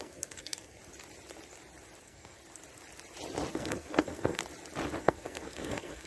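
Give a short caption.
Light sleet pattering, with many scattered sharp ticks.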